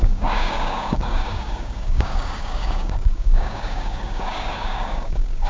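Black felt-tip marker drawing on paper: scratchy strokes in short runs with brief pauses between, and soft knocks now and then as the pen and hand move on the sheet.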